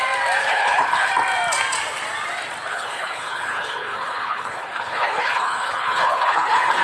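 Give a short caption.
A large crowd, mostly women, cheering and shouting with many overlapping high voices.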